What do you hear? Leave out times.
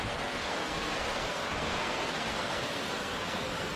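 Steady, loud rushing noise, with gusts of wind buffeting the microphone.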